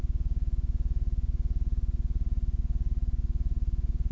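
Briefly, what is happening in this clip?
Steady low electrical hum and noise from playback of a blank stretch of videotape.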